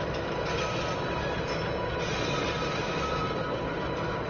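Norfolk Southern diesel locomotives leading a freight train slowly through curved yard track: steady engine rumble with a thin, high wheel squeal from the curve.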